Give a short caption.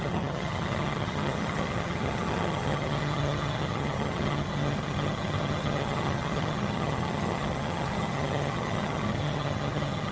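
Caterpillar D3C LGP crawler dozer's diesel engine running steadily.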